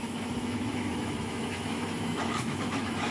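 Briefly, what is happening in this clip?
Doosan 500 LC-V hydraulic excavator's diesel engine running steadily under working load, with occasional knocks and clatter of rock against the steel bucket as it digs.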